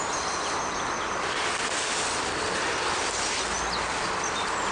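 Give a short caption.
Outdoor ambience.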